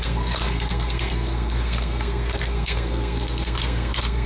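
Light, irregular clicks and crinkles of a Pokémon booster pack's foil wrapper being handled and worked open by hand, over a steady low hum.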